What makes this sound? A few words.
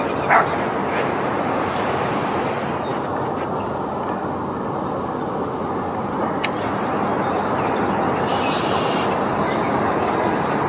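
bird chirps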